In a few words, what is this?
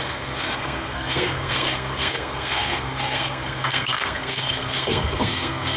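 spray can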